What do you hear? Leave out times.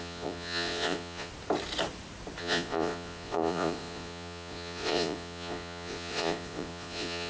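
A carving knife shaving a wooden spoon by hand: about a dozen quick slicing strokes, each a short scraping hiss, irregularly spaced.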